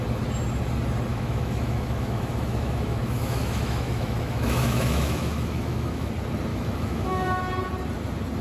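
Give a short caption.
Class M5 diesel locomotive running at low speed as it shunts past, its engine a steady low drone that shifts pitch a few times.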